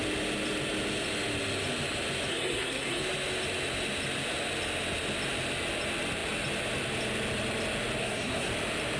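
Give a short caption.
Porsche Cayenne 958's 4.2 V8 TDI diesel under full load on a chassis dyno.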